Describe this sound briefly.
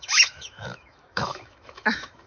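Dog barking in play.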